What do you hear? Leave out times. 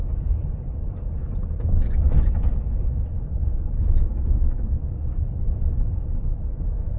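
Volvo FH truck on the move: a steady low engine and road rumble.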